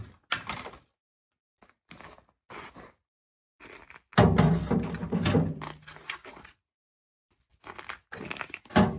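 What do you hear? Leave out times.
Skis and ski poles clattering and knocking against each other and the gear bucket's metal frame as they are stacked in: a string of separate thunks and clacks with short gaps.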